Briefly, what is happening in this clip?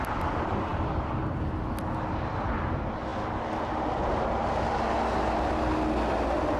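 Jet engines of an Airbus A330 airliner, a loud steady rushing noise with a faint low hum underneath.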